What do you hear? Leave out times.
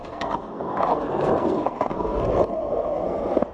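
Skateboard wheels rolling on a concrete skatepark surface, with scattered sharp clicks.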